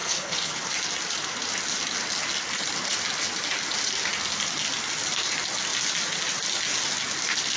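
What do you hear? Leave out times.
Rain falling steadily: an even hiss scattered with many small drop hits.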